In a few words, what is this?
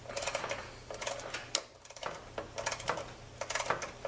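ratchet wrench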